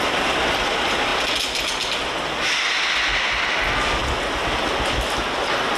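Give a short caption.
Seibu 20000-series electric train pulling out of the station and running away down the line: a steady rumble of wheels on rail.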